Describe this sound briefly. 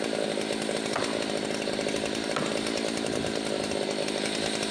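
Husqvarna chainsaw idling steadily, with no revving.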